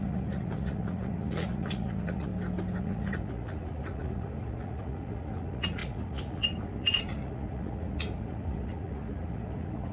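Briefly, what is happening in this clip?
A metal spoon clinking and scraping against ceramic dishes and a foil tray while eating.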